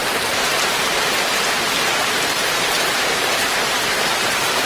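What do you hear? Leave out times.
Steady rain falling on a garden koi pond, a dense even hiss, with now and then a single drop standing out as a sharp tick.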